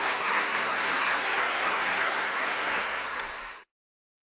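Applause: many hands clapping steadily, fading briefly near the end and then cutting off abruptly.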